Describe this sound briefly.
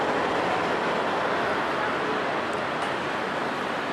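Road traffic on a city street: cars and motorbikes passing, a steady wash of engine and tyre noise.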